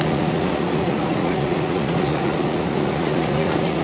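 Airbus A320 cabin noise on the ground after landing: a steady hum and rumble with a few constant low tones, from the idling engines and air-conditioning.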